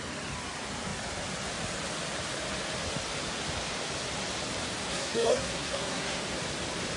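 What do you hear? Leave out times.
Steady rush of river water pouring over a weir.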